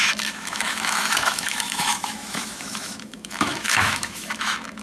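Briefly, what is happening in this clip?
Crumpled kraft packing paper and a plastic mailer bag rustling and crinkling as they are handled, in irregular spells with a short lull.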